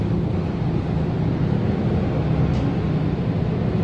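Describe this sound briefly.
Steady low background rumble with a constant hum, like traffic or a running machine, holding at an even level throughout.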